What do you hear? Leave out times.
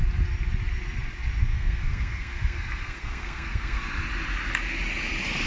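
Wind buffeting the microphone, an uneven low rumble that rises and falls in gusts.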